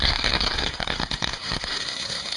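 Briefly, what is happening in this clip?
Several TNT Star Voyager ground fountains spraying at once.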